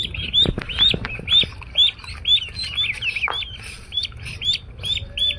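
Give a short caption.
Ducklings peeping.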